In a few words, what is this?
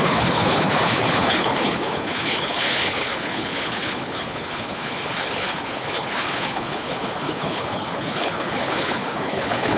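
ocean waves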